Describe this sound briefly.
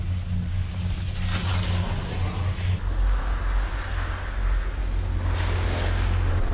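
Chairlift ride heard from the chair: a steady low mechanical rumble with wind on the microphone.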